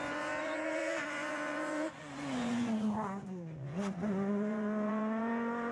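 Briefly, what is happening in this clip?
Peugeot 306 Maxi rally cars' high-revving two-litre four-cylinder engines at full throttle over several passes, the revs climbing through the gears and dropping sharply on the downshifts into corners.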